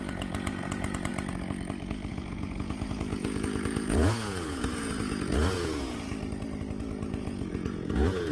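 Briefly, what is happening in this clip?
Gasoline chainsaw running and cutting branches, revving up and down over and over with an idle between cuts.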